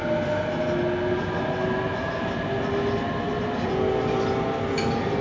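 Inside a JR Kyushu 817 series 3000 electric train under way: the Hitachi IGBT-VVVF traction motors whine in several steady tones, one of them slowly rising as the train gathers speed, over the rumble of the wheels on the rails. Near the end a short, loud hiss cuts in for about half a second.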